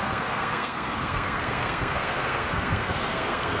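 Steady tyre and engine noise of highway traffic passing close by, with a brief high hiss about a second in.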